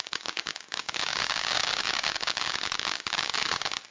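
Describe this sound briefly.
Ground firework fountain hissing as it throws sparks.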